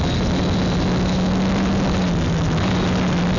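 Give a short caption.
Quadcopter motors and propellers (Quanum Nova Pro / Cheerson CX-20) heard from the camera on board the drone: a loud, steady buzz with a thin high whine, its pitch wavering as the throttle changes, mixed with wind rush.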